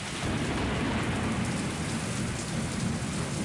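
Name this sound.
thunderstorm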